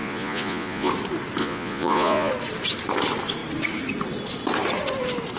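Tennis ball struck by racquets in a rally on a hard court: five sharp hits about a second apart.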